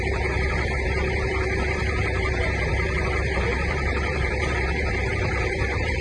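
Tracked armoured vehicle's engine idling steadily.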